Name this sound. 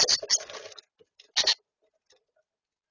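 birds pecking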